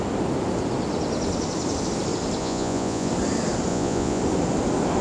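Steady outdoor ambient noise: an even, low rushing sound with no distinct events.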